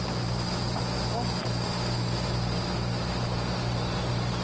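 Insect chorus outdoors: a steady, high-pitched buzzing drone over a low, even hum, with a faint tick about one and a half seconds in.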